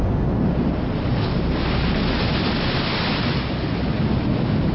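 Thunderstorm ambience: a low rumble of thunder, easing about halfway through, under a steady rush of rain.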